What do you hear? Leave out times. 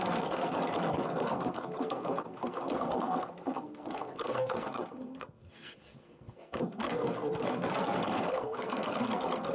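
Bernina 740 sewing machine stitching during free-motion thread painting.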